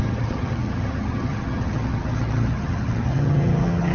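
An 8-inch car-audio subwoofer playing free-air, with no enclosure, reproduces a low bass sine sweep, a deep tone that grows steadily louder. Buzzy overtones come in over the last second.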